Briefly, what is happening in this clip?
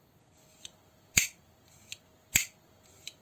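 Push-button automatic folding knife's blade being snapped open and clicked shut over and over.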